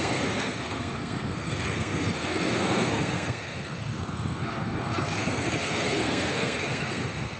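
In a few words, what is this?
ocean waves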